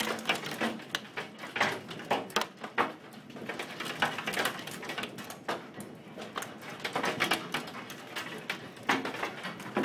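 Hailstones pelting hard surfaces in a heavy hailstorm: a dense, irregular clatter of sharp impacts, with harder strikes standing out every second or so.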